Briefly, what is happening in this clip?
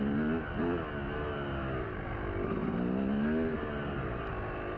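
Dirt bike engine being ridden hard: its pitch climbs and drops back over and over as the throttle is opened and shut.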